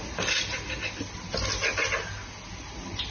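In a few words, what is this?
dishes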